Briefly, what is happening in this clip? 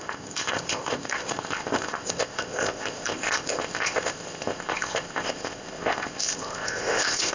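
Close-miked chewing of spicy braised pig's trotter (jokbal): an irregular, dense run of sharp mouth clicks and crunches as the meat and skin are bitten and chewed.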